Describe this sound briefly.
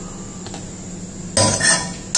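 Steel spoon scraping and clinking against a stainless steel frying pan as stir-fried cabbage and carrot are scooped out.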